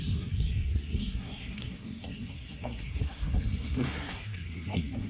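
Birds chirping and singing over a faint steady low hum, with a few light clicks from a jerkbait being worked free of a small smallmouth bass's mouth.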